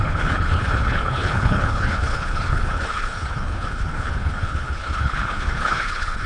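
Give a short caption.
Wind rushing over the microphone of a moving skier's camera, with the steady hiss of skis sliding on snow.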